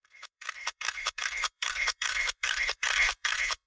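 Camera shutter clicks, about nine in quick even succession, each a double click, faint at first and growing louder.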